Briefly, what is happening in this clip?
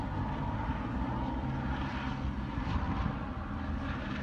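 Helicopter flying overhead.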